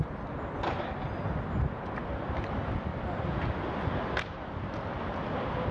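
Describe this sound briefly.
Roller hockey play on an outdoor rink: inline skate wheels rolling and scraping on the surface under steady background noise.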